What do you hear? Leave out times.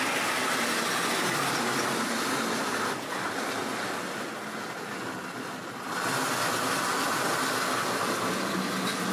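Model railway trains running round the layout, small motors whirring and wheels rattling along the track.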